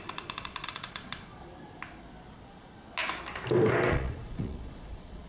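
Hot glue gun's trigger being squeezed, a quick run of clicks, about ten a second, for a second and a half. A single louder knock follows about three and a half seconds in.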